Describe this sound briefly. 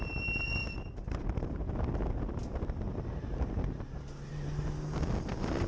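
Subaru WRX wagon's EJ207 turbocharged flat-four driven hard on track, heard onboard. The engine note climbs, breaks off at shifts and climbs again, under loud, steady wind and road noise with frequent crackles.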